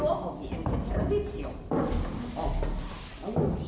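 Low, indistinct voices with two sharp knocks, one about two seconds in and one near the end.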